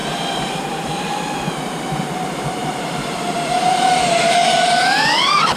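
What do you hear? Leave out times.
3-inch FPV quadcopter (Eachine LAL3) with brushless motors and propellers whining at a steady pitch.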